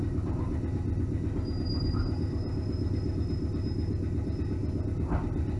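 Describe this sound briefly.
Electric train standing at a station platform, its onboard equipment humming steadily in the carriage.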